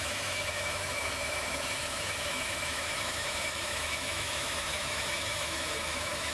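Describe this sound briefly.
Steam traction engine running.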